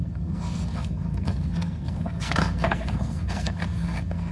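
Picture book's paper pages being turned by hand: rustling and light scraping, loudest about two and a half seconds in, over a low steady hum.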